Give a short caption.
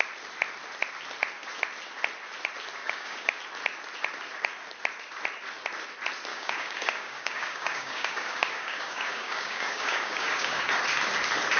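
Audience applauding.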